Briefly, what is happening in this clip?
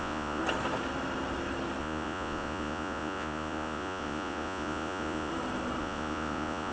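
Case backhoe engine running steadily while the boom digs.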